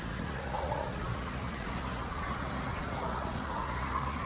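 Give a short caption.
Steady rushing noise of riding a bicycle along a paved path.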